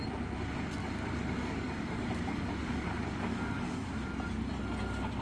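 Heavy diesel earthmoving machinery running steadily with a deep rumble. About three and a half seconds in, a repeating high beep starts.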